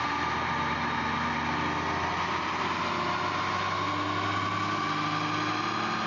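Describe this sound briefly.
2007 Dodge Ram's Cummins inline-six turbo-diesel idling steadily, its drone wavering slowly in pitch without revving.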